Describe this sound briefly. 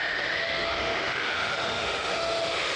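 Jet aircraft engines running loud and steady, with a constant whine underneath.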